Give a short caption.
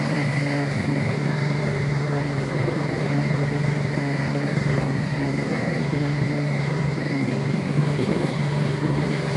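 Motorised river boat's engine running steadily, with rushing water.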